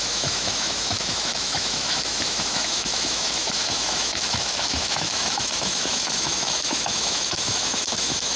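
Hoofbeats of a palomino Paint-bred gelding on sand arena footing: faint, irregular soft thuds and clicks that grow louder and more frequent about halfway through as the horse passes close. A faint steady insect trill runs high in the background.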